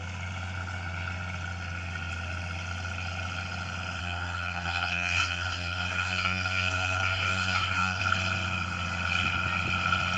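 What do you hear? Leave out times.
Crawler bulldozer's diesel engine running steadily under load, with a steady high whine over the low engine note.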